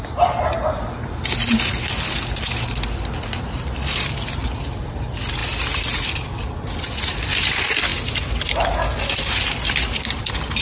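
Rustling and crinkling of grapevine leaves and fine mesh netting being handled and pushed aside, in irregular bursts with small clicks and snaps; the loudest burst comes about seven and a half seconds in.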